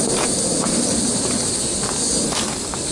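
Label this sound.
insects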